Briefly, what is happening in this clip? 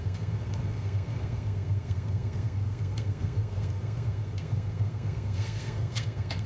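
A woman whispering softly in short spells, with a few brief rustles of cards or paper, over a steady low hum.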